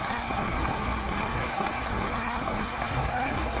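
Steady drone of an idling engine, an unbroken noise over a constant low hum.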